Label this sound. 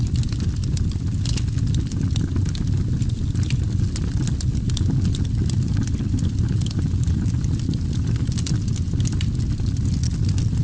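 rumble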